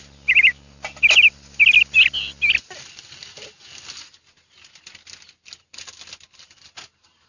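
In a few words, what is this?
bird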